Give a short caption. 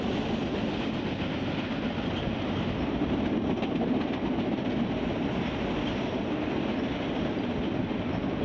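A freight train's cars rolling past on the rails, a steady dense noise of wheels on track with scattered sharp clicks.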